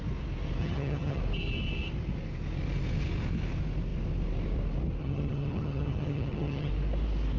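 Steady city traffic and road noise heard from a moving vehicle, with wind buffeting the microphone. A short horn beep sounds about one and a half seconds in.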